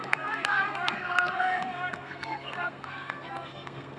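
Soccer players calling and shouting to each other across the pitch, loudest in the first two seconds, with a few short sharp knocks among the voices.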